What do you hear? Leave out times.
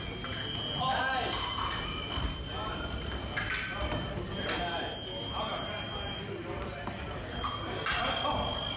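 Fencing bout: sharp footwork stamps on the strip and metallic blade clashes.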